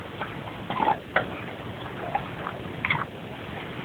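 Dog gnawing on a very large bone: faint, scattered clicks and scrapes of teeth on bone, the clearest about a second in and just after three seconds in.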